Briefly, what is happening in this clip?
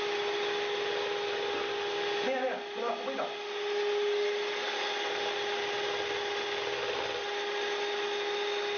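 Electric hand mixer running with a steady whine, its beaters whisking a thin egg and condensed-milk batter in a plastic bowl.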